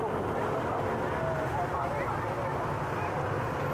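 Street traffic noise with a steady low engine hum and faint murmured voices in the background.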